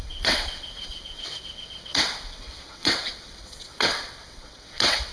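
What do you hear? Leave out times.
Cold Steel Jungle Machete, a thick, head-heavy carbon-steel blade, chopping a four-to-five-inch fallen tree branch.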